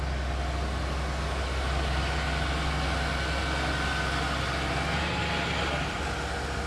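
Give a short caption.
John Deere tracked hydraulic excavator working.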